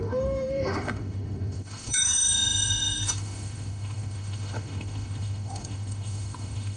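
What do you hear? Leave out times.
Thick syrup poured into a glass jar of soaked basil seeds.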